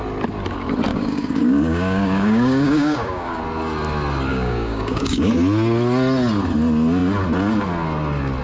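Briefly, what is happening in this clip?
Yamaha YZ250 two-stroke dirt bike engine being ridden hard, revving up and dropping back over and over as the throttle is worked through tight trail turns.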